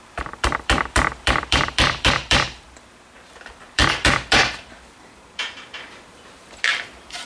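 Rubber mallet tapping a spiral fork ring on a wooden board to bend its edges down. A quick run of about nine knocks comes at roughly four a second, then a few more scattered strikes.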